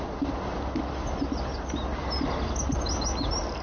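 Ponies grazing close by: short, rhythmic tearing and chewing of grass, about two bites a second, after a sharp click at the start. A small bird sings quick, repeated chirps in the background from about a second in.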